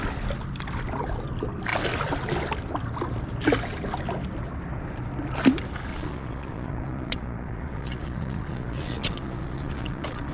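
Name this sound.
boat paddle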